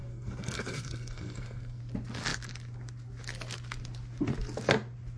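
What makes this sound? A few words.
plastic bag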